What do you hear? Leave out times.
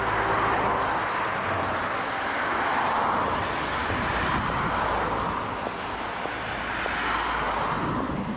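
Road traffic.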